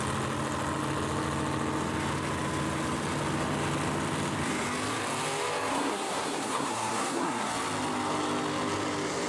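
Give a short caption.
Drag-racing muscle car engines running and being revved in the staging lanes, the engine note climbing and falling several times, with abrupt changes in the sound where clips are cut together.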